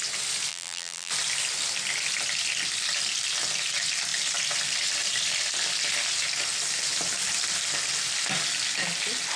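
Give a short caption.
Sliced onions and garlic frying in hot oil in a frying pan.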